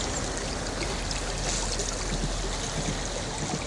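Rhine river water washing and lapping close by, a steady wash with a low rumble underneath.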